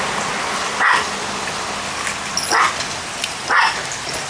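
A dog barking: four short barks, about a second apart.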